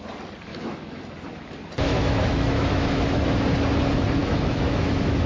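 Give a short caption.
Boat under way at speed on a lake: Honda outboard motor running steadily under the rush of water along the hull and heavy wind on the microphone.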